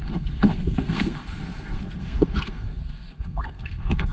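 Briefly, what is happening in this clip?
Water slapping against the hull of a small anchored boat, with wind on the microphone and a few small knocks on the boat.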